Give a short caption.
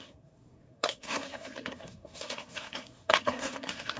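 Small brass air-hose fittings and pressure gauges clinking and clattering on a wooden workbench as they are handled and sorted.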